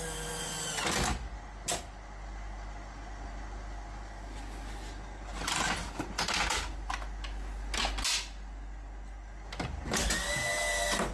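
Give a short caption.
Mechanism of a Grundig BK 2500 VCR (Philips VCR format) working through an eject.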